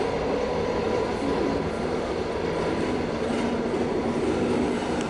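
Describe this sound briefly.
Freight train with a class 295 diesel locomotive moving on the station tracks.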